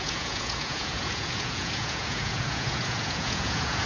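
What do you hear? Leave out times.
Heavy rain pouring down in a severe thunderstorm.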